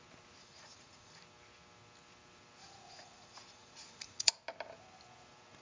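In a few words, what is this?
pliers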